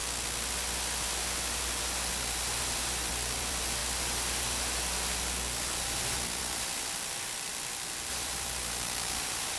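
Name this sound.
hiss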